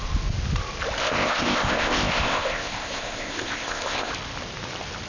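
A person dropping into icy water through a hole cut in the ice: a splash and churning water lasting about a second, starting a little over half a second in. Low wind rumble on the microphone before it.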